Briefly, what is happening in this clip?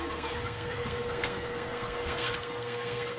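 Plastic stretch wrap and bubble wrap rustling and crinkling as they are pulled and cut open with scissors.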